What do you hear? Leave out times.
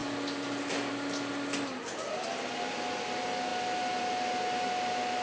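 An electric motor running steadily.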